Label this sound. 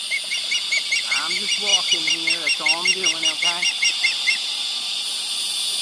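osprey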